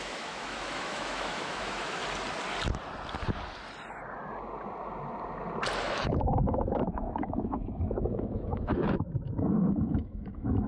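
Shallow, fast-flowing creek water rushing steadily, then heard from under the water about halfway through: muffled, irregular gurgles and knocks of the current against the submerged camera.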